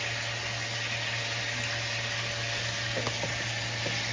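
Steak frying in butter in a pan on the stove, a steady sizzling hiss, with a steady low hum underneath.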